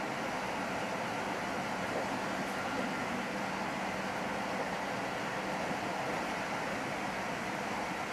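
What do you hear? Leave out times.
Steady running noise of a passenger train heard from inside a coach.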